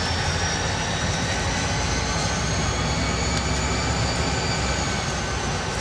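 Diesel locomotives moving slowly, a steady low engine rumble under several high whining tones that rise gently and then ease down near the end.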